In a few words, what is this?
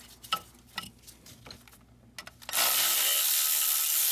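electric ratchet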